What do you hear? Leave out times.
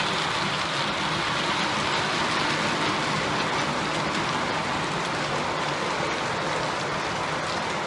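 Model railway engineering train of ballast and sleeper wagons running past on the layout's track.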